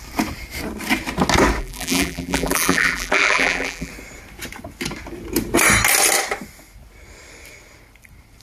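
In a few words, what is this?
boiler parts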